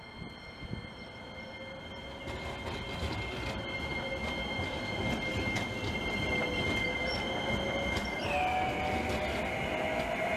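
CAF Urbos AXL low-floor tram approaching and passing close by, its wheels squealing in two steady high tones on the curved track over a rumble that grows louder. About eight and a half seconds in, the squeal shifts pitch and a lower whine starts rising slowly as the tram goes past.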